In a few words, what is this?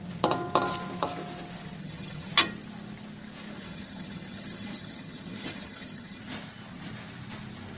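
spoon on wok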